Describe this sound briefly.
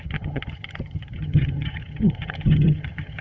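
Muffled underwater noise picked up by a camera in a waterproof housing: a dull rush of water with irregular low thumps and knocks as the diver moves along the bottom.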